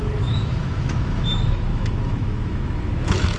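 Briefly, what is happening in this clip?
Street ambience of motorcycles, tricycles and cars with steady engine rumble, and people's voices in the background.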